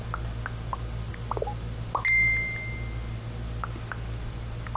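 Light scattered clicks of typing on a tablet, and about two seconds in a short pop with a high tone ringing on for about a second: the Messenger message-sent sound.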